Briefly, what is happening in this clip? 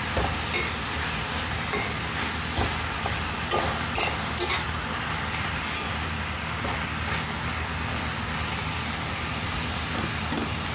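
Spinach sizzling in a stainless steel frying pan while a metal slotted spatula stirs it, with frequent short clicks and scrapes of the spatula on the pan.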